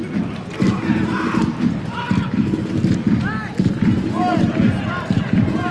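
Football match ambience at pitch level: a low murmur of crowd voices with several short, indistinct shouted calls from the players, and occasional knocks that fit the ball being kicked.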